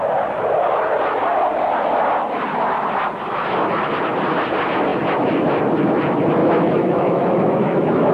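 A-4 Skyhawk jet's Pratt & Whitney J52 turbojet, a steady loud jet roar as the aircraft banks overhead.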